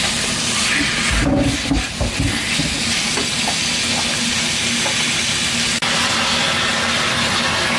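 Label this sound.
frying pan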